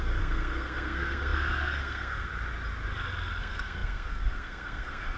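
Small motorbike engine running steadily at low speed, with wind rumble on the bike-mounted microphone.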